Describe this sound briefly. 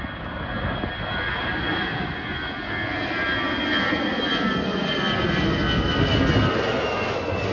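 Twin-engine jet airliner climbing out after take-off and passing overhead: a loud engine rumble that grows louder, with a high whine that slides down in pitch as the aircraft goes by.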